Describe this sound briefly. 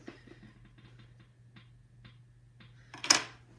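Light clicks and rustling of RAM sticks being handled and sorted on a desk.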